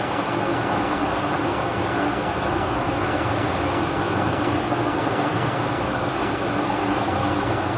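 Steady rush of air and hum from a fan running, unchanging throughout.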